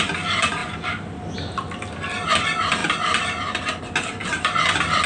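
Wire whisk beating a thin curd and gram-flour mixture in a bowl: irregular wet clicks and scrapes of the wires against the bowl. It eases off for about a second, starting about half a second in, then picks up again.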